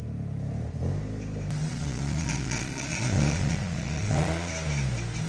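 Mitsubishi Lancer Evolution's turbocharged four-cylinder engine revving in a series of blips, its pitch rising and falling several times. It cuts off suddenly near the end.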